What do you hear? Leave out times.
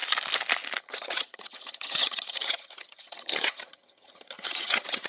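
Plastic wrapper of a 2022 Donruss football card pack crinkling in the hands and tearing as it is pulled open, a dense run of crackles and rips.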